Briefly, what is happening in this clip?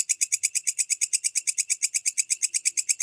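Walang kecek katydid (bush cricket) calling.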